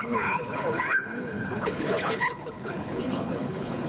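Children's high-pitched voices and general chatter, with one child's voice rising high and clear in the first second or so.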